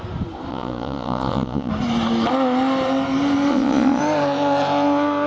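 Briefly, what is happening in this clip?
Hill-climb competition cars, among them a Renault Clio and a BMW coupe, accelerating hard up the climb one after another. The engine pitch climbs and drops back with each upshift, over and over, and the sound changes abruptly a few times between cars.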